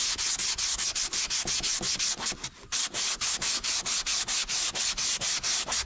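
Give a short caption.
Fine 320-grit sandpaper rubbed back and forth by hand over a fibreglass bumper, refining earlier 180-grit scratches.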